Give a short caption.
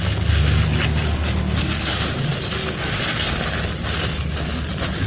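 Thin clear plastic bag crinkling and crackling continuously as it is squeezed and kneaded by hand around a soft mash of banana and wet feed pellets.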